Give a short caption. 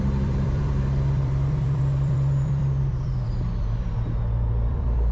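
Semi truck's diesel engine running while driving, heard from inside the cab.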